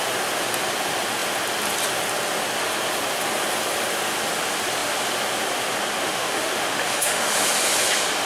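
Steady rushing noise, like an even hiss, with a single light metallic click about six and a half seconds in and a brief brighter hiss after it.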